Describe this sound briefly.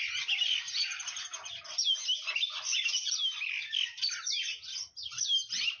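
A crowded mixed-species aviary of cage birds calling all at once: a continuous din of many short, overlapping calls.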